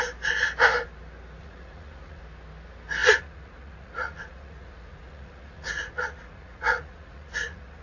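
A person's short, hitching gasps for breath, about ten irregular catches with a quick cluster of four near the start and the loudest about three and a half seconds in: the hitching breaths of a nose irritated by sniffed pepper or spice, building toward a sneeze.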